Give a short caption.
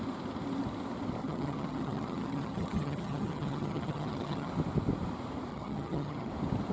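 Wind buffeting the microphone over breaking surf, with an outrigger fishing boat's engine running beneath.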